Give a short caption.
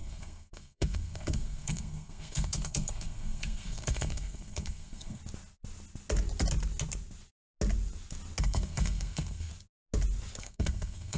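Computer keyboard typing: runs of quick keystrokes, broken by several short silent gaps.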